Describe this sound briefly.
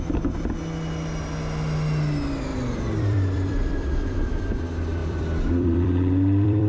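Audi R8 V10 Plus's 5.2-litre V10 on its factory Audi sports exhaust, first free-revved in three sharp blips with a lull between them.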